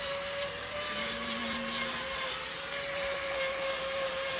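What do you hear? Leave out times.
Angle grinder with a hoof-trimming disc running steadily and grinding down a cow's hoof horn, a continuous whine over a rasping scrape.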